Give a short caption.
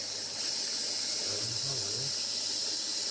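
Belt sander running with a small part pressed against its moving abrasive belt, grinding it thinner.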